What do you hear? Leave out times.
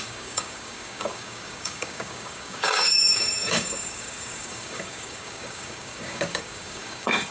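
Steel parts and hand tools clinking and knocking while an old lathe's cross slide and tool post are taken apart by hand.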